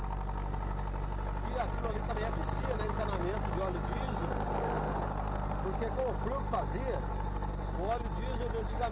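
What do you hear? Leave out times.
Steady low engine drone and road noise inside a moving vehicle's cab, with indistinct voice-like sounds over it.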